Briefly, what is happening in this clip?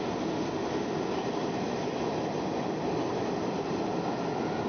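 R68A subway train pulling out of an underground station and running past.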